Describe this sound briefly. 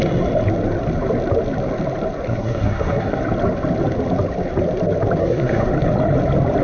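Muffled underwater water noise.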